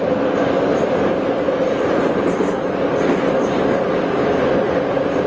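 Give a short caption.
Heard from inside the car, an 81-717/714.5 metro train runs at speed through a tunnel, a steady loud roar of wheels on rail.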